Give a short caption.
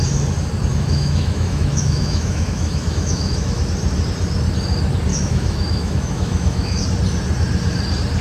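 Forest ambience: a steady low hum under faint, scattered high-pitched chirping.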